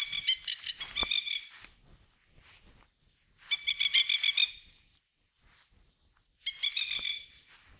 Coomba Park NSW, Australia - Magpie calling
Two magpies communicating from two locations less than 20 metres apart. Recording taken by the lake at Coomba Park using an M-Audio Microtrack II stereo recorder.